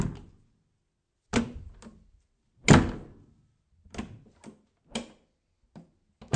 FX SaSc Door 19 Berlin Flat Apartment Bathroom Opem Close 5 Versions
Door 19 Flat Apartment Bathroom Berlin Opem Close 5 Versions
5, Apartment, Bathroom, Berlin, Close, Door, Flat, Opem, Versions